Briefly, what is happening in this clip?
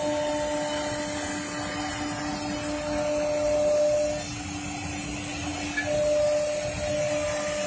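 CNC router spindle running with a steady whine while its bit cuts grooves into a wood panel.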